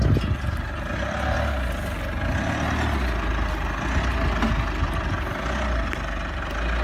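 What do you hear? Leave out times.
Mitsubishi Pajero Sport SUV's engine running at low revs as it crawls over rough grass.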